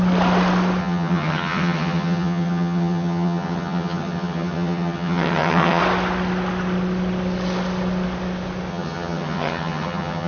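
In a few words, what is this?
waves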